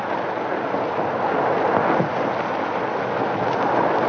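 Steady noise of a moving train, an even rushing sound with no distinct wheel beats, heard through the hiss of an old optical film soundtrack.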